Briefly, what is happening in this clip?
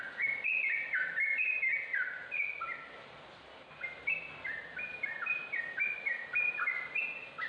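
Yellow-vented bulbul singing.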